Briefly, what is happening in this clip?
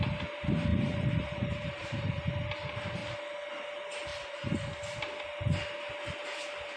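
Radial six-plunger lubrication pump running under a pressure trial, with a steady high-pitched hum from its drive and irregular clicks and low knocks throughout.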